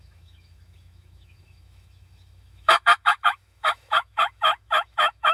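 Turkey yelping in a loud series of separate notes: four quick notes, a short pause, then eight more at about four a second.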